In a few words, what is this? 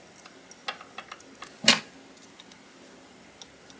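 plane iron sharpening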